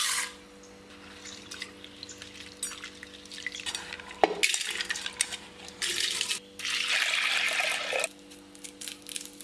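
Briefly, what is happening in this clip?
Kitchen food-prep sounds.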